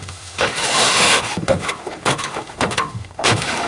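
Miner's hand tool scraping and striking rock while digging cobalt ore by hand: a rasping scrape about a second in, then several sharp, irregular knocks.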